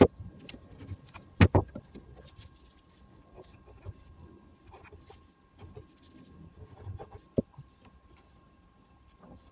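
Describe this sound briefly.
Softwood bracket pieces knocked and shifted on a workbench as the glued joints of a curved-brace gallows bracket are pushed together.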